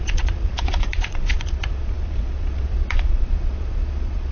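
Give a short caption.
Computer keyboard typing.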